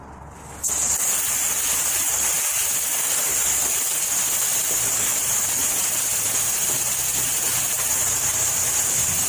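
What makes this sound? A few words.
hose spray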